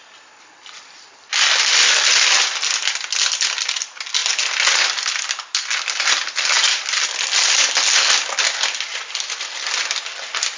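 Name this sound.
knife chopping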